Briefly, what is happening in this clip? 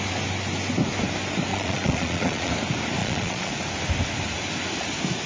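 Steady rushing noise of a muddy river in flood.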